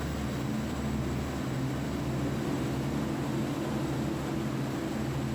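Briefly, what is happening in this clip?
A 52-foot shrimp boat's engine runs steadily under way at speed, a loud, even low drone, over the rush of wind and churning wake.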